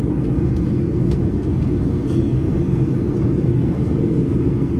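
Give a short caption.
Steady, unchanging low rumble of a Boeing 737-800 airliner's jet engines and airflow in flight.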